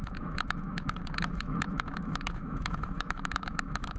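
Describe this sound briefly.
Steady rush of wind and road noise on a camera riding with a racing bicycle at speed, with a constant hum and dense rattling clicks from road vibration.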